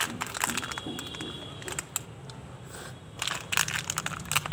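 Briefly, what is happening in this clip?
Plastic snack packet crinkling as it is handled and opened, in two bursts of crackly rustling.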